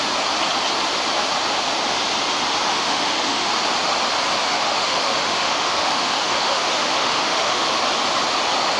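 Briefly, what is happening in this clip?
Rocky mountain stream rushing steadily over cascades of rocks.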